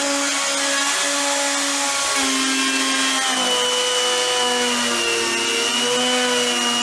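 Handheld router running steadily as it is pushed across a walnut-and-epoxy slab on a flattening sled, a high motor whine whose pitch sags slightly and recovers a few times as the bit takes the cut.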